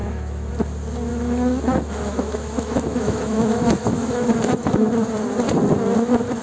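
Honeybees buzzing close by around an opened hive, many wing-beat hums overlapping and wavering up and down in pitch, with a few short clicks. The bees are disturbed by the colony being opened.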